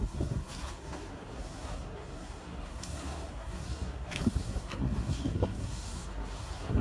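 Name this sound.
traffic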